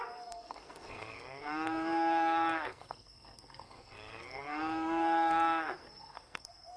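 Cow mooing twice, two long moos about three seconds apart, each rising at the start and then held for over a second. The tail of a previous moo fades out at the very start.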